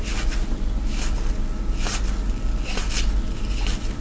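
Cardboard trading cards being slid and flicked through the hands one after another: soft papery swishes and light snaps at an irregular pace, over a faint steady low hum.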